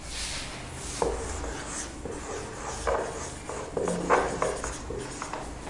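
Marker writing on a whiteboard: a series of short strokes as letters are drawn.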